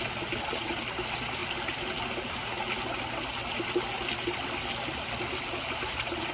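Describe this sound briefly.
Koi pond water trickling and splashing steadily.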